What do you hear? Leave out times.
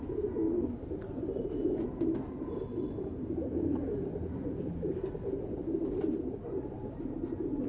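Many domestic pigeons cooing at once in a steady, overlapping chorus.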